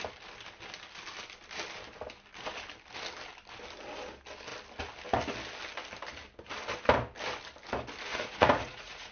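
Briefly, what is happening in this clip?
Clear plastic packaging bag crinkling and crackling as it is handled and pulled off a cooktop.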